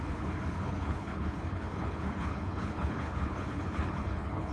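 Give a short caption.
Inside a Hong Kong MTR Island Line M-Train (Metro-Cammell EMU) car running through a tunnel: a steady, loud rumble of wheels on rail and the train's running gear.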